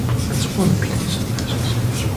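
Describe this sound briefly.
Marker pen writing on flip-chart paper in short scratchy strokes, faint, over a steady low room hum.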